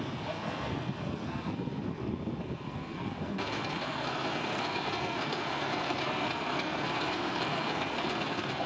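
Fire engines running at idle, giving a steady heavy engine rumble. About three and a half seconds in, the sound turns abruptly hissier, and it changes again near the end.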